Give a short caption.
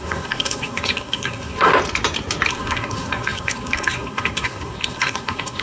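A metal spoon stirring and scraping mushroom batter in a ceramic bowl.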